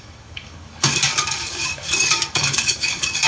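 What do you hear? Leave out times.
Metal spoon stirring sugar into sorrel drink in an enamel mug, clinking against the mug's sides: two single clinks.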